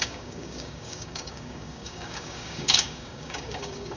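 Light metallic clicks of a spark plug socket and extension being worked in the spark plug well, with one louder short clatter about three seconds in.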